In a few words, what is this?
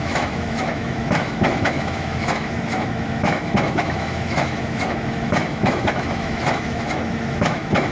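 pile driver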